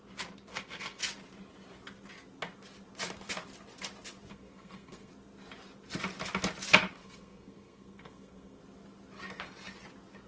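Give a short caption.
Spatula scraping across a metal baking sheet and cookies being set down on a wire cooling rack: scattered light scrapes and clicks.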